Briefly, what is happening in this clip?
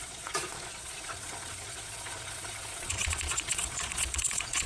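Chicken pieces frying in oil in a nonstick pan.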